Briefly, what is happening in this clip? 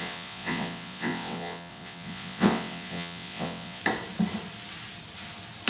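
Instant pancit canton noodles and vegetables sizzling in a frying pan as they are stir-fried with their sauce.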